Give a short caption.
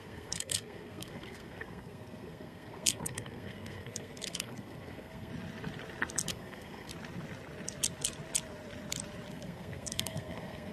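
NIU KQi2 electric scooter riding over a rough gravel road: a steady motor whine that wavers slightly in pitch over the rumble of the tyres.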